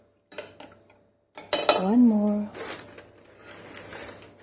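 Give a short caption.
Metal cutlery clinking and clattering against a bowl and dishes in quick runs of strokes, during breakfast cooking.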